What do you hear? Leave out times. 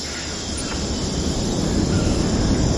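Insects trilling steadily and high, with a few short bird chirps.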